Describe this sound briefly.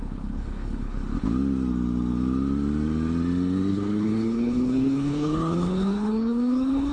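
Sport motorcycle's engine heard from the rider's seat.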